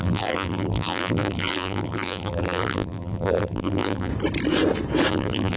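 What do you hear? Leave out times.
Close-up eating sounds: crisp crunching bites and chewing of a raw cucumber, with wooden chopsticks scraping and clicking against a glass bowl of saucy noodles. Many quick crunches and clicks follow one another steadily.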